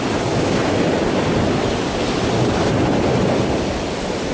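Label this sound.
water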